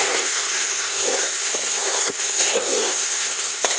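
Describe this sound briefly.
Metal spatula scraping and stirring red lentils frying in a large metal kadai, over a steady hiss, with a couple of sharp knocks of the spatula against the pan.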